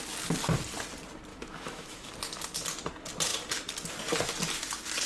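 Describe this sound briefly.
Plastic shrink wrap crinkling and tearing as it is peeled off a sealed trading-card box.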